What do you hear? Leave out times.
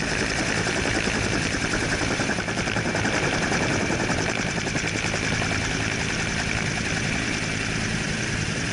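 Helicopter in flight, heard close up from a camera mounted on the airframe.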